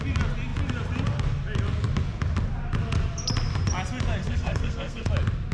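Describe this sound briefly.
Basketballs dribbled hard and fast on a hardwood gym floor, a steady stream of low bounces. A few short, high sneaker squeaks come through, and voices talk faintly in the background.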